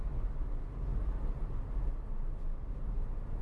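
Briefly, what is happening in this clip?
Car driving steadily, a constant low rumble of road and engine noise with no sudden events.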